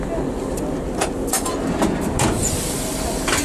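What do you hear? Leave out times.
Russian Railways passenger train rolling slowly to a halt at the platform: a steady low rumble with a few sharp clanks and clicks from the carriages.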